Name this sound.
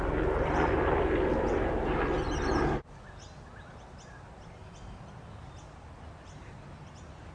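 ambient noise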